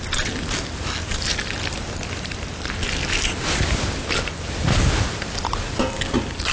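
Soaked gelatine leaves being squeezed out by hand and dropped into a Thermomix bowl of syrup: scattered small wet handling sounds and clicks, with a dull thump about five seconds in.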